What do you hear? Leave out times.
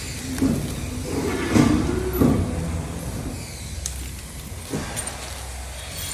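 Small metal window-handle and lock parts clicking and a plastic parts bag crinkling as they are handled, over a steady low background rumble.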